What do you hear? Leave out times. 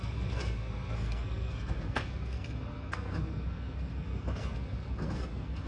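Excavator's diesel engine running, its pitch shifting a little now and then, with scattered sharp clicks and clanks.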